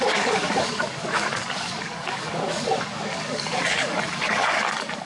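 Long-tailed macaques scuffling and running over dry leaf litter, a steady rustling crackle with a louder scratchy burst about four and a half seconds in.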